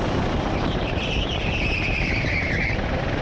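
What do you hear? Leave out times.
Go-kart engine running hard under throttle, heard from onboard the kart, a steady loud drone throughout.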